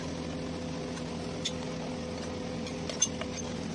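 A steady low mechanical hum runs throughout. Over it come a few light clicks of a metal pizza server against the pizza pan, the loudest about three seconds in.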